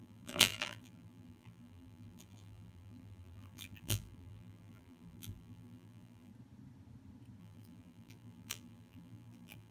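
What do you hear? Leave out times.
Scattered sharp clicks and taps of metal tweezers and fingers handling a smartphone's frame and internal parts during disassembly.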